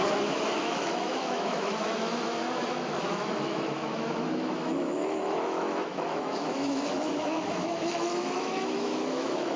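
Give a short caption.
Race car engines accelerating along the track, several at once, their notes climbing one after another as they pull away.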